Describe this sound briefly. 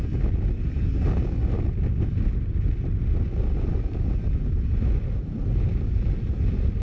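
Racing snowmobile running flat out on lake ice: a steady, loud rush of engine and track noise mixed with wind on the microphone.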